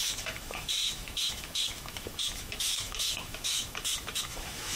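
Spray bottle spritzing liquid onto hair in a quick series of short hisses, about two or three a second, which stop about four and a half seconds in.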